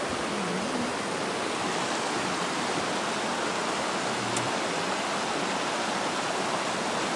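A forest stream running over rocks: a steady, even rush of water.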